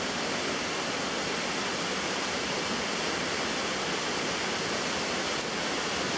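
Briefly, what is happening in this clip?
Storm floodwater rushing fast and turbulent across a flooded street and yards.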